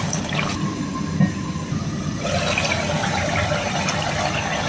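Prawns simmering in their own released water and oil in a non-stick pan: a steady bubbling sizzle as the water cooks off. A few light clicks come near the start, and the bubbling grows a little fuller about halfway.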